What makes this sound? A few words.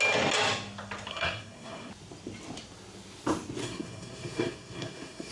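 tyre changer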